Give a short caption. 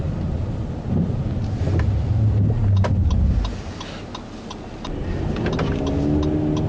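In-cabin sound of a 2017 Honda Ridgeline's 3.5-litre V6 truck driving on snow.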